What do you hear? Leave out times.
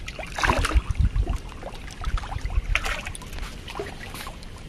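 A hooked rohu (carp) splashing at the water's surface as it is played in among rocks, with scattered short splashes throughout.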